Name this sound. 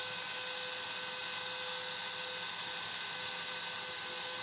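CNC router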